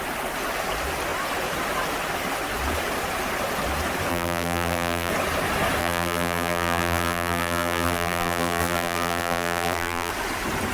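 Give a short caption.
Shallow stream water rushing steadily over rocks and small rapids.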